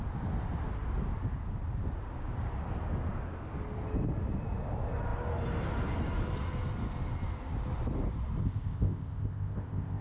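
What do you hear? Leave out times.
City street traffic: cars passing one after another over a steady low rumble.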